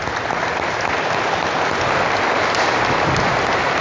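Audience applause: a few separate claps at first, quickly filling into steady clapping from many hands.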